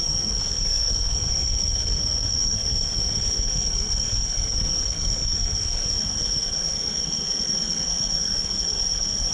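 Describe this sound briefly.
A steady, high-pitched insect drone that holds one even pitch throughout.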